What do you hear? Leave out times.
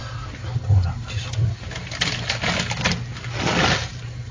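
Dry instant ramen noodles crackling and snapping as the block is broken up and dropped into a pot of stew, in a series of short crunchy bursts.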